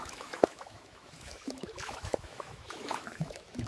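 Light water splashing and dripping around a kayak, with scattered small knocks and one sharper knock about half a second in.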